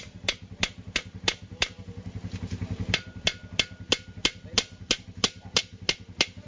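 Small steel hammer tapping on the top rim of a cylinder liner in an Isuzu 4BC2 diesel engine block, metal on metal, about three sharp strikes a second. The tapping pauses for about a second near one and a half seconds in, then carries on at the same pace.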